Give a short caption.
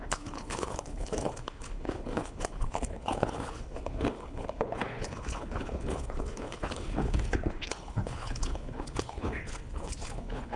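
Bites into crispy deep-fried chicken cutlet and chewing, the breaded crust crunching and crackling again and again.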